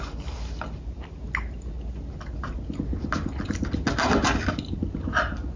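Knife and fork cutting through a slice of toast on a wooden plate: a soft, crunchy sawing through the bread in the middle, with light clinks of the cutlery now and then.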